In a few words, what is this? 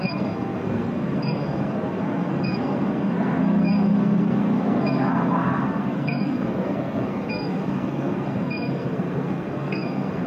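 gas detector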